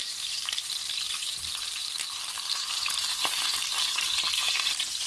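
Stuffed tinda gourds sizzling in hot mustard oil in a kadhai as they are set in to fry: a steady frying hiss with a few faint crackles.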